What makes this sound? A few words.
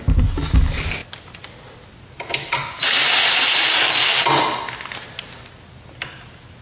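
power screwdriver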